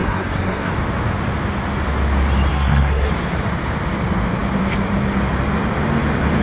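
Steady road traffic noise, an even roar with a low hum underneath.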